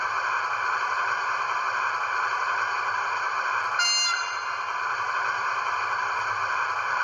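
Sound decoder of a Märklin 39187 BR 218 H0 model diesel locomotive playing its diesel engine operating sound through the model's small loudspeaker: a steady running noise, with a short high tone about three and a half seconds in.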